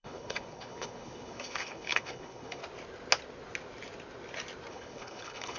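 Scattered light clicks and taps of an HP Pavilion g6 laptop keyboard being handled and lifted out of its case, its ribbon cable freed from the connector catch, with the sharpest click about halfway through. A steady faint hiss lies under them.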